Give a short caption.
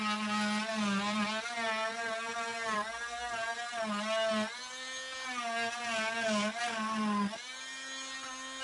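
Wesco oscillating multi-tool running and cutting into a wood block, a steady whine whose pitch repeatedly dips and recovers as the blade bites into the wood.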